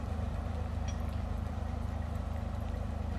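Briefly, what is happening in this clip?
Diesel locomotive engine idling steadily with a deep, even hum.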